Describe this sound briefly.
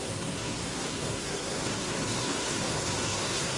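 Heavy rain pouring down, a steady dense hiss.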